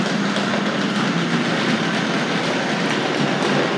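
Vintage Tri-ang OO-gauge model trains running on the layout: a steady electric motor hum with a fine clatter of wheels over the track.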